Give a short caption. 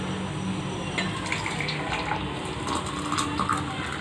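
Thickened almond milk poured from a vessel into glass tumblers, a steady pouring splash as the glasses fill.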